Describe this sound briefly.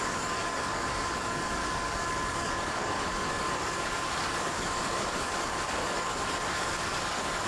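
Model aircraft motor and propeller heard through its onboard camera: a steady whine holding one pitch, with fainter higher tones, over an even rush of propeller and wind noise.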